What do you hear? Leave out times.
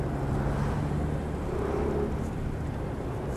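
Yamaha NMAX scooter running at a steady cruise while being ridden, its engine a steady low drone under rushing wind and road noise.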